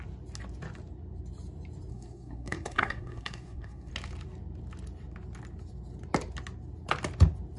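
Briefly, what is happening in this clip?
Hands crushing and crumbling chunks of Ader gym chalk in a bowl.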